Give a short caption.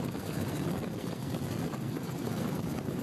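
Helicopter in flight heard from inside its cabin: a loud, steady drone of rotor and engine.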